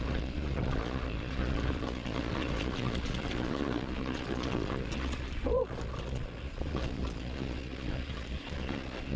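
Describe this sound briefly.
Wind buffeting the microphone of a camera on a moving mountain bike, over tyres rolling on rock and the bike rattling with many small clicks and knocks.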